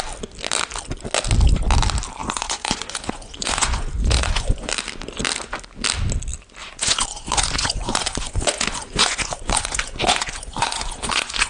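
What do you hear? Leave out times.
Close-up crunching and chewing of raw rice grains in the mouth: a fast, continuous run of dry, gritty crunches as mouthful after mouthful is bitten and ground.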